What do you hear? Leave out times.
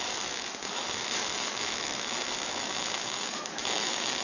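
MIG welding arc crackling and sizzling steadily as it runs a bead along an outside corner joint in steel, with the machine turned down for the corner.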